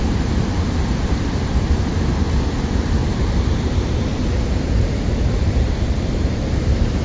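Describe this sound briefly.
Waterfall rushing steadily: a dense, even noise, strongest in the low end.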